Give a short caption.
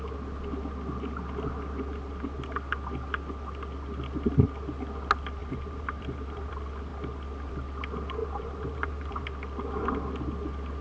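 Underwater ambience picked up by a submerged camera.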